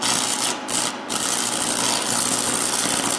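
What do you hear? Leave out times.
Stick (arc) welding a bead onto the steel of a railroad-track anvil.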